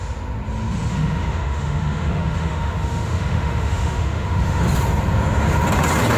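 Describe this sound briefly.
Double-stack intermodal freight train approaching and passing.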